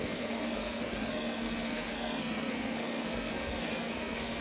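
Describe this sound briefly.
Robot vacuum cleaner running across a hard floor: a steady whir from its suction fan and brushes.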